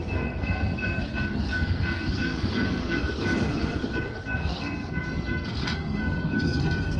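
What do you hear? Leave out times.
Empty double-stack intermodal well cars of a freight train rolling past: a loud, steady rumble and clatter of steel wheels on the rails, with a steady high ringing tone running through it.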